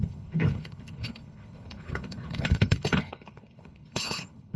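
Steel scissor jack rattling and clanking as it is pulled free and set down on the asphalt, with a brief metallic ringing clink a little after four seconds in.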